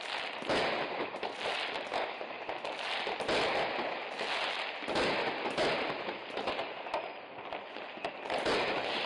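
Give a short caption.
Fireworks going off without let-up.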